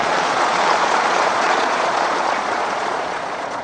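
Large audience applauding, a steady even clapping that eases off a little near the end.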